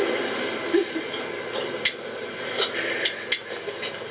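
Muffled background crowd chatter with about five short, sharp clicks scattered through it.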